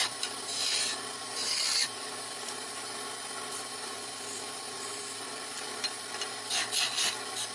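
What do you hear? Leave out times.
Wood lathe running with a steady motor hum while a hand-held chisel cuts the spinning wooden spindle blank, a scraping, rasping cut that grows and fades as the tool is pressed in and eased off.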